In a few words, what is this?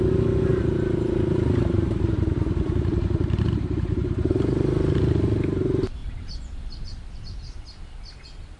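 dirt bike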